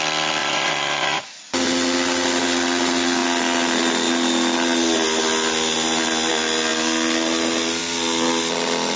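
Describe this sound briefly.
Corded electric jigsaw cutting through wooden boards, its motor whine wavering and shifting in pitch as the blade bites into the wood.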